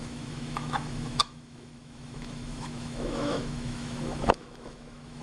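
A few sharp clicks and knocks, two of them loud, about a second and a half and near four and a half seconds in, with softer rustling between, as an HP dv6 laptop is handled and its lid opened. A faint steady hum runs underneath.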